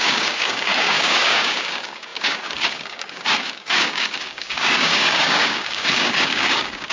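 Large sheet of clear polyethylene film rustling and crinkling as it is pulled out over black plastic sheeting and walked on, in uneven swells with several sharp crackles.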